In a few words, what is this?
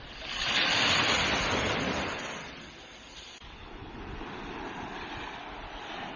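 ocean waves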